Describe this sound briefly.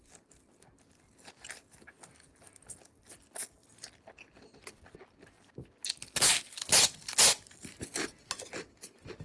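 Close-miked eating: a person chewing.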